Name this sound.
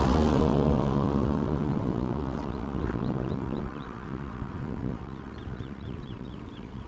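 vehicle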